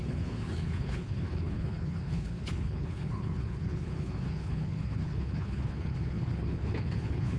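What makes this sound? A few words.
engine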